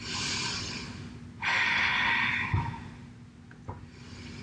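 A woman breathing audibly during a yoga twist: two long, airy breaths, the second louder, then a quiet pause.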